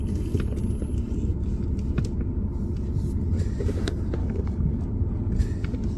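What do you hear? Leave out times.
BMW's engine and the car's running noise heard inside the cabin: a steady low rumble.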